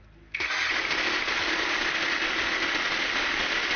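Cordless impact wrench kicking in about half a second in and running steadily, hammering a 27 mm nut on a vehicle's front shock absorber tight under load.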